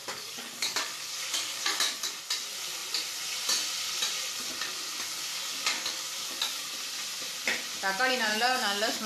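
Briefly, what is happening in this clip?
Onions and tomatoes sizzling in hot oil in an aluminium pressure cooker, stirred with a metal spatula that clicks and scrapes against the pot.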